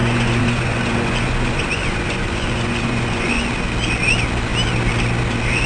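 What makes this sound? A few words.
eaglet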